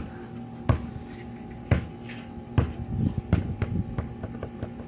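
A basketball being dribbled between and behind the legs, bouncing sharply about once a second four times, then a run of softer, quicker knocks as the ball is handled.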